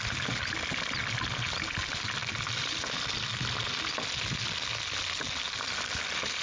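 Whole frogs sizzling and crackling in hot oil in a metal wok, with a metal spatula now and then clicking and scraping against the pan as they are stirred.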